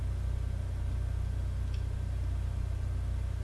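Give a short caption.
Steady low hum of a desktop computer and a Toshiba 60 GB, 5400 rpm hard drive spinning under a benchmark read test.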